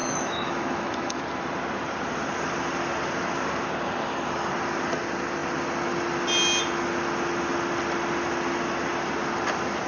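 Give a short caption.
Steady roar of aircraft noise on an airport apron.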